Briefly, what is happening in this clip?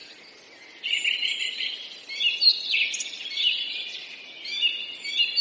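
Songbirds chirping and singing, many short, quick high chirps and trills.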